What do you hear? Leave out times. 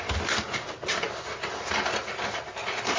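Cardboard being handled and folded into a small box, with a steady run of crackles, creases and taps.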